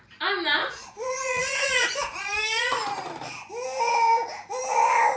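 A four-month-old baby crying: a string of wavering wails broken by short pauses for breath.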